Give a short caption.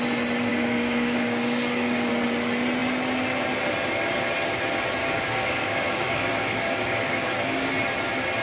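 A BioloMix 2200 W countertop blender's motor running at high speed while blending a green smoothie.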